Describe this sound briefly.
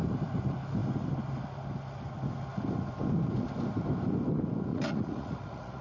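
Deutz-Fahr Agrotron 7250 TTV tractor's six-cylinder diesel running steadily under load while pulling a four-furrow mounted plough through the field.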